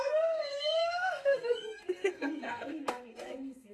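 A long, high-pitched squealing voice that wavers up and down in pitch, giving way after about a second and a half to broken laughter. A few sharp clicks come near the end.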